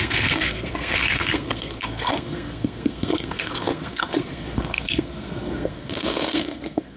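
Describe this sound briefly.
Close-miked crunching bites and chewing of raw kamias (bilimbi) fruit: a dense run of sharp, crisp crunches.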